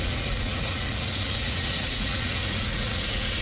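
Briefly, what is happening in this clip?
Rendered beef fat sizzling in a hot pan with roasted masala.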